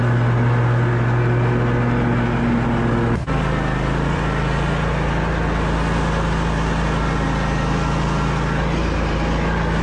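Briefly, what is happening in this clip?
Toro Grandstand stand-on mower's engine running steadily under the operator.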